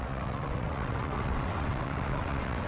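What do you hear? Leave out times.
Steady low rumble of a car engine idling.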